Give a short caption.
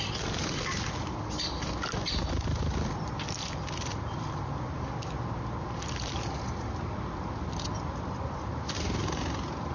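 Blue tits and great tits splashing in a shallow bird bath: scattered small splashes and flicks of water over a low steady hum.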